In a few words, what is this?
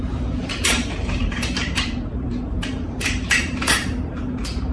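parts handling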